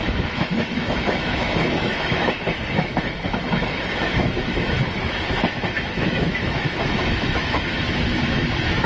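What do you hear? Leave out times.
Intercity passenger train running along the line: steady rolling noise of wheels on rails, with frequent irregular clicks as the wheels pass over the track.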